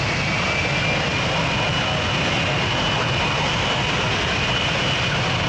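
Jet engines of an Ilyushin Il-76TD, Soloviev D-30 turbofans, running steadily and loud. A high whine over the dense engine noise rises slowly in pitch through the whole stretch.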